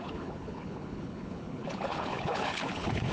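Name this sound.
fish splashing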